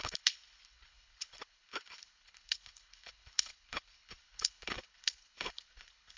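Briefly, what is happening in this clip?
Dry twigs snapping by hand, about a dozen short, sharp cracks at uneven intervals over near silence.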